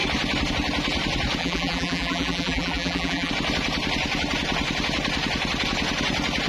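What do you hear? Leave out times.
Engine-driven homemade circular saw bench running steadily with a rapid firing beat as its large blade spins.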